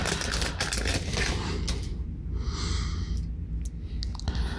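Baseball cards being handled just out of a freshly opened pack: a quick run of small clicks and rustles in the first couple of seconds, then a soft swish near the middle.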